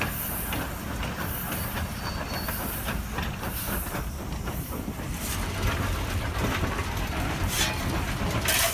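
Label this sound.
steam locomotive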